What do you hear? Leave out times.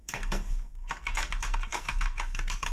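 Typing on a computer keyboard: several quick runs of keystrokes separated by short pauses, with scattered single key clicks between them.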